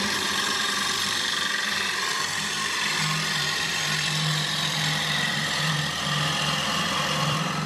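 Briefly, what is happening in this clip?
Wood lathe running with a steady motor hum.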